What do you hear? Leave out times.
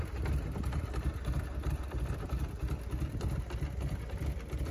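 Buell X1 Lightning's 1203 cc air-cooled V-twin idling, a steady low throbbing pulse.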